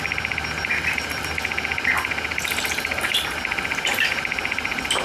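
Indian Runner ducklings calling: runs of rapid soft trilling with sharp peeps here and there that drop quickly in pitch.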